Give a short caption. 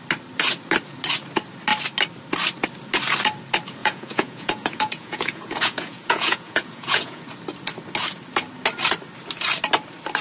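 Shovel and hoe blades scraping wet mud and soil across a concrete path: a quick, irregular run of short scrapes.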